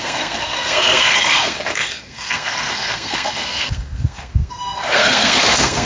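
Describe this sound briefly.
Homemade scale RC 4x4 off-roader's motor and gear drive whirring as it drives over grass, swelling and fading and stopping briefly several times.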